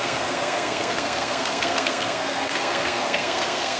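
Prawns deep-frying in hot oil in a wok: a steady sizzle of bubbling oil with many small crackles and pops. The heat is at medium-high and the prawns are near the end of frying.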